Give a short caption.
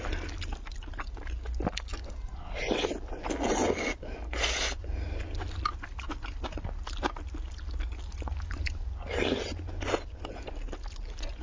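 Chopsticks and a wooden spoon stirring and scraping through a saucy dish of braised eggplant and glass noodles in a glass bowl, in irregular bursts of wet scraping. A steady low hum runs underneath.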